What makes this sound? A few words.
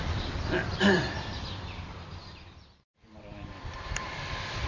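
ambient noise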